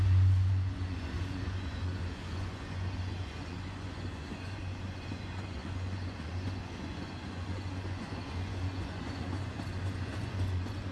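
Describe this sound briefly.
Double-stack intermodal freight cars rolling past.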